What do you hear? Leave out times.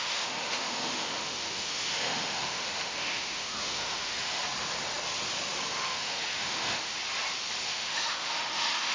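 Fire hose stream spraying water onto a burning truck: a loud, steady hiss of spray.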